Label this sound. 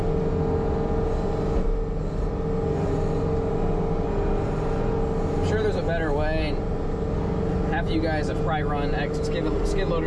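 skid loader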